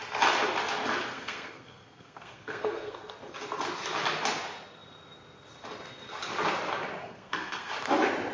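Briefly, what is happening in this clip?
Spatula scraping and rattling inside a plastic bottle of calcium chloride, scooping out a small amount: a series of irregular scraping rustles, some louder than others, with short gaps between them.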